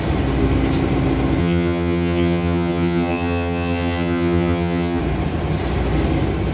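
Heavy machinery's diesel engine running steadily, with a low hum that comes in about half a second in and returns twice more briefly.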